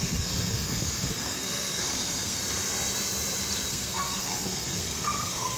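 Outdoor field ambience: wind buffeting the microphone with a low gusty rumble under a steady high hiss of insects. Two faint short chirps come a little past the middle.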